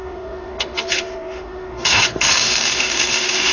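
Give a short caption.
Stick-welding arc from a 6013 rod at about 95 amps.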